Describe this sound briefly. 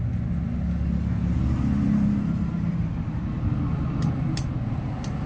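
Low rumble of passing vehicles that swells and fades several times, with a few sharp clicks scattered through.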